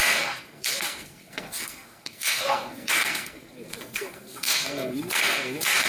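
Sharp whip-like cracks from a Shaolin monk's fast kung fu strikes and swings, about ten of them at uneven intervals, with faint crowd voices behind.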